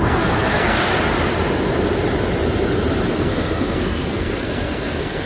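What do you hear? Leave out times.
Automatic tunnel car wash heard from inside the car: water spraying and running over the roof and windows as a steady rush.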